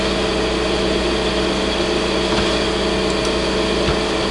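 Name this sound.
lathe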